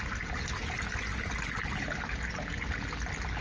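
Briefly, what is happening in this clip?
Mountain stream water trickling over granite into a shallow rock pool: a steady babble with many small splashing ticks.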